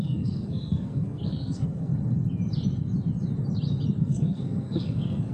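Songbirds chirping in short, repeated calls over a steady low rumble.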